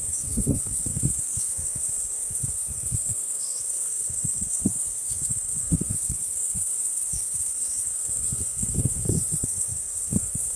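Insect chorus: a steady, high-pitched buzzing drone. Underneath it come irregular low bumps and rumbles, and a few faint short chirps.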